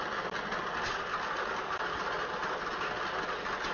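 Air-mix lottery ball machine running: a steady blower rush with the plastic balls tumbling and clicking inside the clear mixing chamber.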